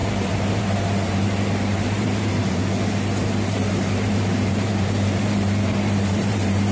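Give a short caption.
Steady low machine hum with a hiss over it, unchanging throughout.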